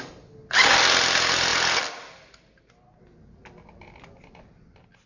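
Ridgid cordless impact driver hammering a bolt tight for about a second, driving it all the way down. A few faint clicks follow near the end.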